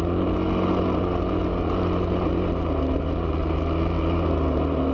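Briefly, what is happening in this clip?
Enduro motorcycle engine running under way, heard from the bike itself, its pitch rising and dipping gently with the throttle over a steady low rumble.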